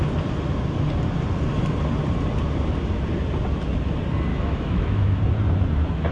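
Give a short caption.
Escalator running: a steady low mechanical rumble with a few faint clicks.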